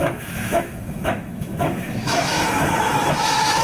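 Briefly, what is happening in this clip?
GWR 1400 class steam tank engine No. 1450 working slowly.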